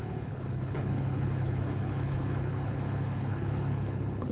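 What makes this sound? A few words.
ATV engine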